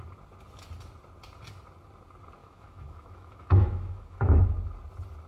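Overhead kitchen cabinet being rummaged: two loud thumps of the door and its contents knocking, about three and a half and four and a half seconds in, with a few faint clinks before.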